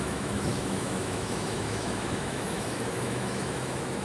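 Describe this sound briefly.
A car passes close by.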